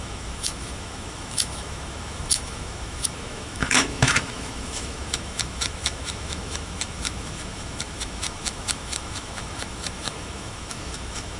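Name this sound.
scissors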